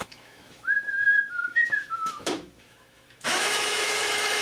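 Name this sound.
lift motor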